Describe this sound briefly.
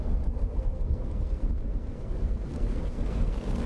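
Strong wind buffeting the microphone, a loud, uneven low rumble, over a faint steady drone.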